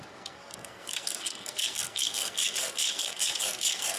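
A carbon motor brush rubbed back and forth on sandpaper in quick rasping strokes, about two or three a second, starting about a second in. The brush is being sanded down so it slides freely in its holder again, having stuck.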